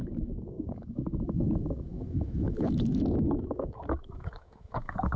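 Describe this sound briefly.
Churning seawater heard through a submerged GoPro: a muffled, low rumbling and gurgling of whitewater and bubbles.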